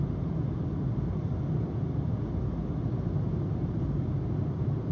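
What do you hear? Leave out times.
Boeing 777-200 cabin noise in flight, heard at a window seat beside the wing and its turbofan engine: a steady, deep rush of engine and airflow noise that does not change.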